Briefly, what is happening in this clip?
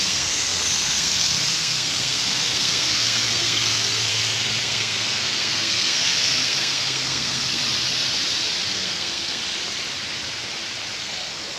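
Heavy rain and tyres hissing on a wet road as traffic passes, a steady wash of noise throughout.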